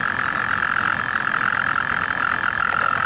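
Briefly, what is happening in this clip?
Male toads calling.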